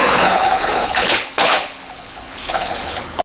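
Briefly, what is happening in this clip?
Skateboard wheels rolling on a concrete garage floor, broken by repeated sharp cracks and clatters of the board being popped, flipped and landing or hitting the floor. The noise breaks off abruptly at several edits.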